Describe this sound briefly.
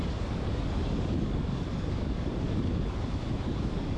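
Steady road noise of a moving car: an even, low rumble of tyres, engine and wind.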